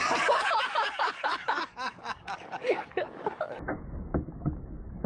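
People laughing and exclaiming in quick bursts, then near the end a skateboard deck slapping down and clattering on asphalt after an ollie attempt.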